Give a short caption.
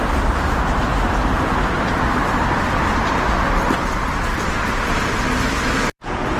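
Shinkansen train running at speed.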